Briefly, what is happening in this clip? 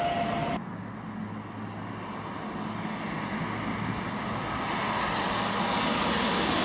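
Virgin Class 390 Pendolino electric trains passing through the station at speed: a loud, continuous rush of wheel and air noise with a steady tone, across two separate shots.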